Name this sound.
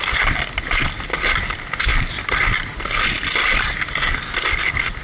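footsteps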